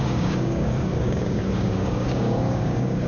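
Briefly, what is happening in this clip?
Dodge Neon SRT-4's turbocharged 2.4-litre four-cylinder running steadily at highway cruising speed, heard from inside the cabin along with road and wind noise.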